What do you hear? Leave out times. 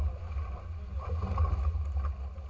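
Water rushing and splashing past the hulls of a small sailing trimaran under way, with a heavy, uneven low rumble throughout.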